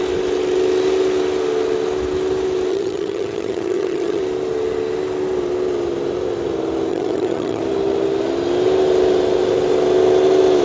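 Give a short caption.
Heng Long 1/16 remote-control Panzer IV F-2 tank running on sand: a steady mechanical drone that wavers and dips slightly in pitch now and then as it drives.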